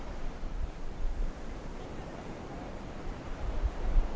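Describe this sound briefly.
Ocean surf washing onto a beach, a steady rushing, with wind buffeting the microphone in low gusts.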